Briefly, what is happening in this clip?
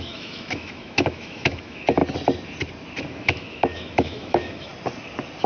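Wooden pestle pounding garlic, chili and spice paste in a mortar.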